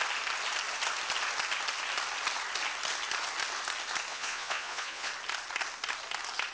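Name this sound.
applause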